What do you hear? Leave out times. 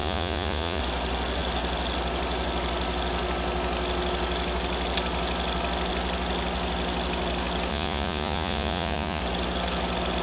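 Super 8 film projector running: a steady hum and whir from its motor and film transport.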